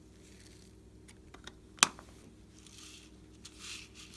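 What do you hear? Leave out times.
Hard plastic toy containers handled and clicked open, with sharp clicks and short bursts of rattling and rustling.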